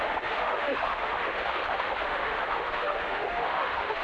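Steady splashing and sloshing of water and mud as water buffalo and farmers wade through a flooded rice paddy, dragging wooden harrows, with brief voices here and there.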